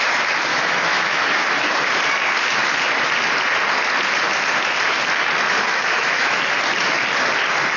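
Audience applauding steadily, a dense, unbroken clapping that holds at one level throughout.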